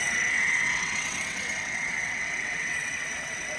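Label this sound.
toy motorcycle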